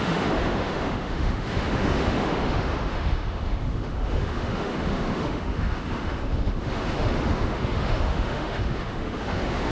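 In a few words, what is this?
waves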